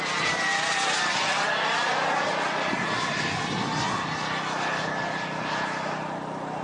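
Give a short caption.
XL Boomerang radio-controlled model turbine jet whining as it flies past.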